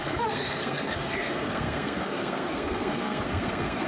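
Steady background rumble and hum with no clear source, with one short, faint falling vocal sound about half a second in.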